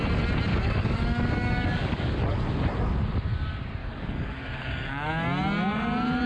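Tuned two-stroke racing scooter engine heard onboard. It falls away off the throttle while braking into a tight corner and is quietest about three and a half seconds in. About four and a half seconds in it revs up with a steeply rising pitch as the rider gets back on the throttle, then holds a steady high note.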